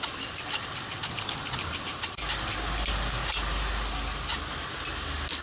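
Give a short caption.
Light clicks and taps of small steel parts and a small screwdriver as the tailstock slideway block's keeper plates and screws are handled and fitted.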